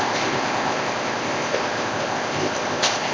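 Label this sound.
factory machinery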